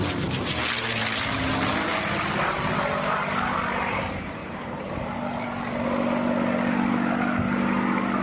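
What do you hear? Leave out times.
P-51 Mustang's Rolls-Royce Merlin V12 engine running at display power as the fighter manoeuvres and passes overhead, loud throughout.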